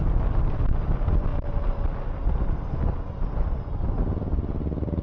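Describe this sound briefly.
Honda CBR125R's small single-cylinder four-stroke engine heard on a ride.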